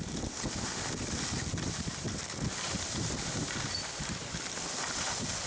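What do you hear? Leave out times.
Wind buffeting the microphone of a skier's camera during a fast downhill run, a low rumbling gust noise, over a steady hiss of skis sliding on packed snow.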